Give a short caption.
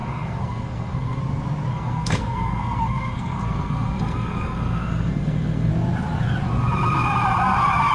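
Nissan 'Sil80' (a 240SX hatchback with a Silvia front end) drifting: engine running under load while the rear tires squeal in long wavering tones.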